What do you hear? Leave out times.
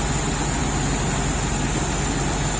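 Heavy diesel engines idling steadily: a constant low drone with no revving or changes in pitch.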